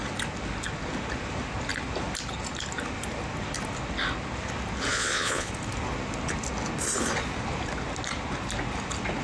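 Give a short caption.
Close-miked eating of whole shrimp in spicy sauce: many small clicks and crackles of shells being pulled apart, with wet chewing.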